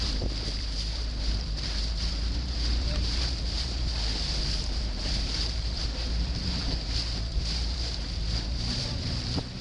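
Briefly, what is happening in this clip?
Small motor boat's outboard engine running steadily, with wind on the microphone and water rushing by.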